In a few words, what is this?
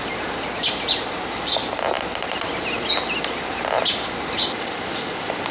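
chirps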